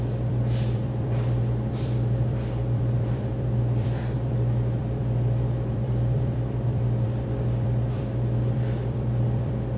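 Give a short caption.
Steady low hum of a running fan or kitchen appliance.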